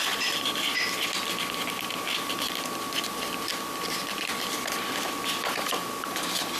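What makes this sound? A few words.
paper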